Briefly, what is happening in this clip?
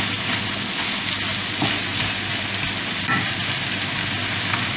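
Buffalo meat, onion rings and vegetables sizzling in a frying pan, stirred with a wooden spatula.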